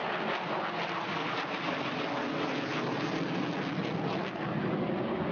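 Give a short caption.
Jet fighters passing overhead.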